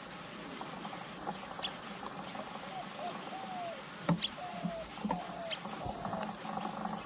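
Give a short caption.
A steady, high-pitched chorus of insects shrilling without a break.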